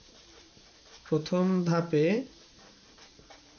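Pen writing on paper: faint scratching strokes, with a brief spoken phrase in the middle.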